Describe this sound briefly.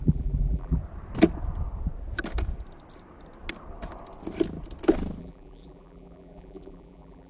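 Tits landing on a plastic bottle bird feeder and pecking at sunflower seeds: scattered sharp clicks and taps on the plastic, with a few faint high chirps.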